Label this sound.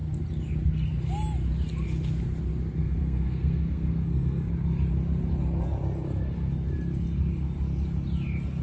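monkey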